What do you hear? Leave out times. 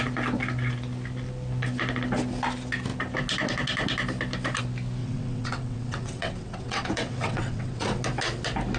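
Crankshaft pulley (vibration damper) of a BMW inline-six being wiggled and tugged on its hub by hand: repeated metallic clicks and several bursts of rattling. The damper is stuck and coming off slowly.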